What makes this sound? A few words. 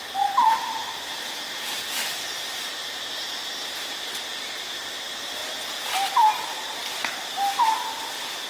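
animal calls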